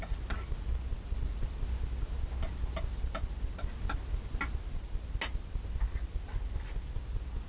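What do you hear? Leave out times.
Oil paint being mixed on a palette: scattered light clicks and taps of the painting tool against the palette.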